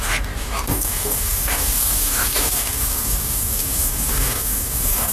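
Push-button outdoor shower running, water spraying and splashing onto a person's head and the wet concrete, a steady hiss.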